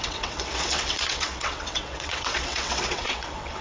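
Plastic snack packaging being handled, crinkling in scattered soft clicks and crackles over a low steady hum.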